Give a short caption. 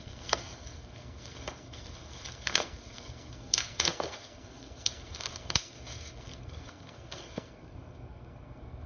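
Plastic packaging and bubble wrap crinkling and rustling in sharp, irregular crackles as parts are unwrapped by hand.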